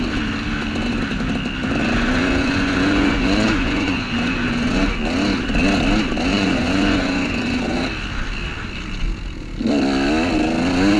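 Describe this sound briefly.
2001 KTM 200 EXC single-cylinder two-stroke engine revving up and down with the throttle while riding a dirt trail. Its pitch wavers constantly and drops back several times.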